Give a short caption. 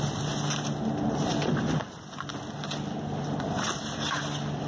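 Heavy 20 kg cardboard boxes of jack mackerel being slid and set down onto metal rack trays.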